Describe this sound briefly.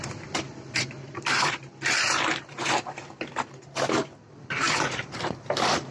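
A cooking spatula scraping and knocking against a large metal pan as syrup-coated fried lotika pastries are stirred, in irregular scrapes and clatters.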